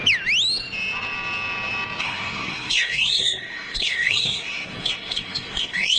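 A person whistling to call out: four loud swooping whistles, each dipping in pitch and rising again, with a few short falling notes before the last one.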